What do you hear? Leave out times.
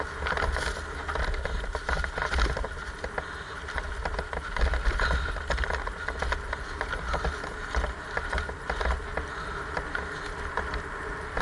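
Mountain bike descending a dirt forest trail: knobby tyres rolling over dirt and leaf litter, the bike rattling and clattering over roots and bumps, over a steady low rumble.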